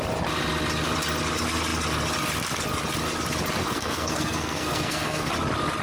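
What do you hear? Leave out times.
Hydraulic log splitter machinery running steadily while logs are split.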